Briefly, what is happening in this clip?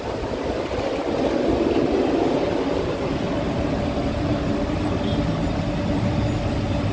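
A large vehicle running nearby: a steady low rumble with a hum, slowly growing louder.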